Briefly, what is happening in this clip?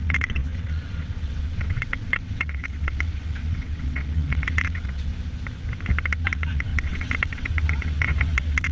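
Boat engine running steadily with a low drone.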